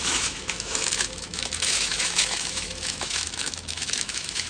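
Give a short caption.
Small plastic bags of diamond painting drills crinkling and rustling as they are handled and laid out on a table, with many small clicks and taps.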